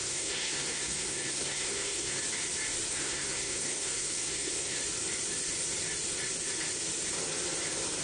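Steam radiator hissing steadily, a constant hiss that gets slightly brighter near the end.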